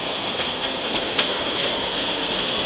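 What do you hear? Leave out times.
Freight train of tank cars rolling past: a steady rumble of steel wheels on rail, with a steady high ring through it and a few clicks of wheels over rail joints.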